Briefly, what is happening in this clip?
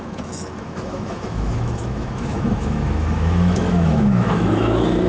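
Road traffic moving off over a level crossing as the barriers rise: car and van engines pulling away and passing close.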